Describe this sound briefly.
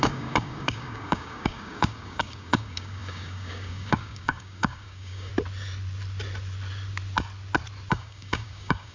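Estwing hatchet chopping a notch into a green sapling pole propped on a stump.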